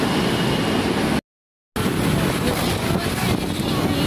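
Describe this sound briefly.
Steady road and traffic noise from riding along a busy road among motorbikes and cars.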